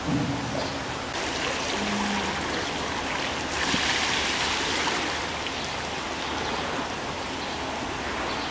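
Water in a polar bear's pool, running and splashing steadily, with a louder rush of water for about a second and a half around three seconds in.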